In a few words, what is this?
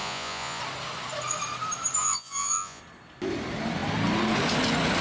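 electric locomotive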